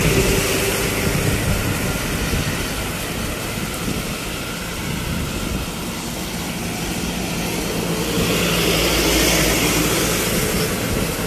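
A motor running steadily with a low rumble, swelling a little about nine seconds in.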